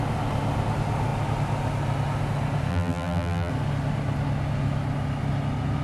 Walhain, Belgique - Combine harvester
A combine harvester in the fields, harvesting the wheat. This is the day, there's machines in the fields everywhere.
Walhain, Belgium, 15 August